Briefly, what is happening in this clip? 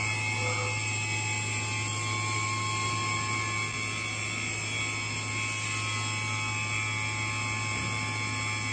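Walter Helitronic Power 5-axis CNC tool grinder running.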